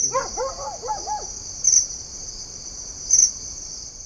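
Crickets chirping in a steady high trill that swells louder twice, about a second and a half apart, with a few short bird calls in the first second and a half.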